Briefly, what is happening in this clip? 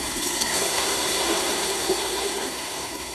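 Pressurised water escaping through the opened release valve of a hand-operated hydrostatic test pump as the tank's test pressure bleeds off.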